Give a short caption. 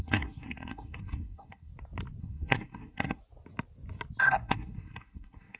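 Footsteps crunching and scraping on loose stones and scree of a steep rocky slope, with irregular clicks of stones over a low rumble.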